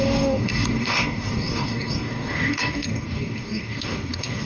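Scattered light clicks and taps of a clay plate and fingers against a steel bowl as mustard paste is scraped onto hilsa pieces, with one short metallic ring about three seconds in.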